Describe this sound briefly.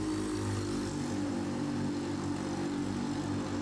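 Pacing motorbike's small engine running at a steady, even speed as it leads a cyclist around a velodrome.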